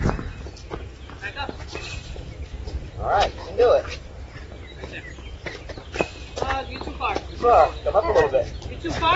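Tennis balls struck by rackets and bouncing on a hard court, short sharp pops at irregular intervals.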